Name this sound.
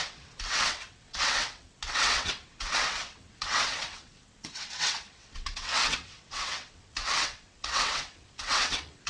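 wool carders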